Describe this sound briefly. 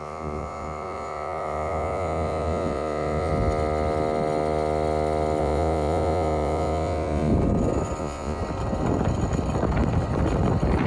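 Cordless air inflator running with a steady mechanical hum as it pumps a water-filled fire extinguisher up toward its 100 psi setting.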